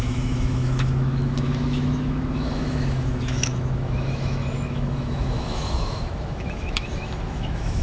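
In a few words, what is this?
car engine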